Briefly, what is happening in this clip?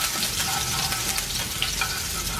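Chopped onion sizzling in hot oil in a non-stick frying pan, with a steady crackle and scattered pops as it is stirred with wooden chopsticks.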